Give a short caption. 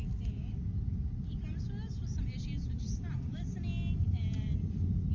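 A person talking over a steady, loud low rumble.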